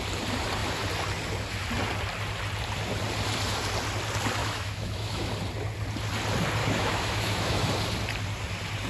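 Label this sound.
sea waves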